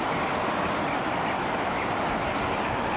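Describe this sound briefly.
River water rushing steadily, with faint short high-pitched calls repeating over it.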